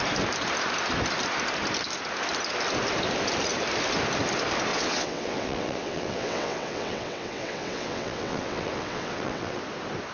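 Sea surf washing ashore, with wind buffeting the microphone. A crackling fizz in the first half gives way to a smoother, steady rush about five seconds in.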